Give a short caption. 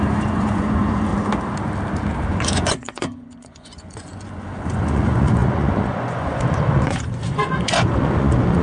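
A car's tyre rolling slowly over small objects on asphalt and crushing them, with several bursts of crackling crunches over the steady hum of the car's engine.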